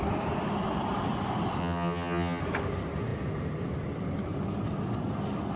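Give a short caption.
Steady low rumbling drone with a high tone slowly wavering up and down over it, a suspense sound bed with a few faint clicks.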